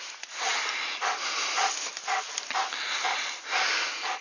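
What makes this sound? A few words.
dog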